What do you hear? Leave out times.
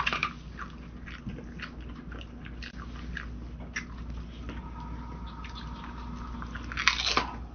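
A person chewing food with soft clicks and crunches.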